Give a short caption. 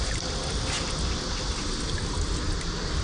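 Water trickling and dripping off a wet cast net as it is gathered up in the hands. Scattered faint drips can be heard over a steady low rumble.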